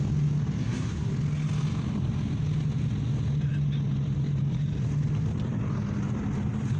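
Car driving, its engine and road noise heard from inside the cabin as a steady low drone.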